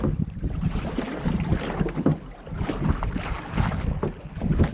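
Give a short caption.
Wind buffeting the microphone in uneven gusts, with choppy sea slapping against a small boat's hull.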